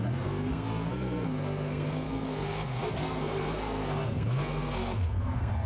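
Mud truck's engine revving hard as it runs through the mud pit, its pitch rising and falling repeatedly.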